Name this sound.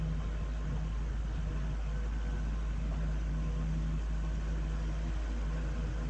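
engine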